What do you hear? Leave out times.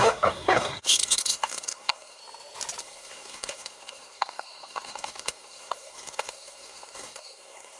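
Nylon paracord being woven by hand into a bracelet: soft rustling and sliding of the cord with many small scattered clicks and taps.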